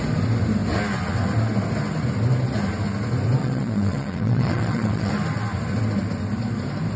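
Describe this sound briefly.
Suzuki RGV500 two-stroke V4 Grand Prix racing engine running on a paddock stand.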